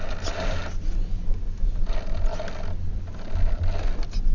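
RC scale trial truck's electric motor and gearbox whirring in three short bursts as it crawls over logs, with tyres scraping on wood and dirt, over a steady low rumble.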